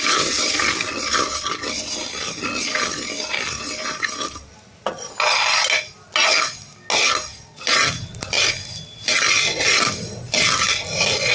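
Metal spoon scraping and stirring black mustard seeds around a hot, dry frying pan as they dry-roast, the seeds rattling over the pan's surface. It is a steady scraping from just under half a second in, then separate strokes about once or twice a second.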